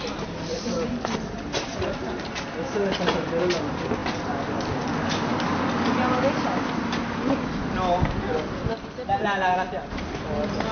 Soundscapes > Urban
20251114 CarrerSantuari Cars Motorbike Steps Voices Noisy
Urban Ambience Recording in collab with Coves del Cimany High School, Barcelona, November 2026. Using a Zoom H-1 Recorder.